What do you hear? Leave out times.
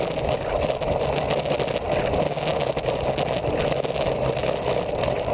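Monowheel travelling at speed along a dirt road.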